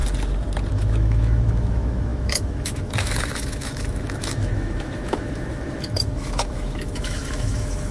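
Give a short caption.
Flour being measured into a glass measuring bowl.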